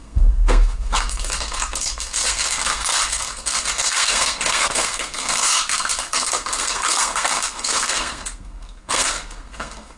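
Foil trading-card pack wrapper crinkling and tearing as it is ripped open by hand, with dense crackling lasting about eight seconds. Then comes one short rustle near the end.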